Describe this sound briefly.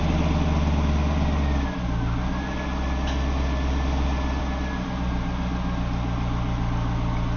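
Chevrolet C6 Corvette's V8 starting and settling into a steady idle.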